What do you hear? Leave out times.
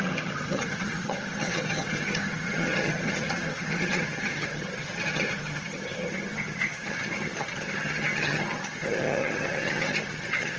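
Model railway locomotive's small electric motor running with a steady high whine, and the wheels clicking irregularly over the track as the train creeps along.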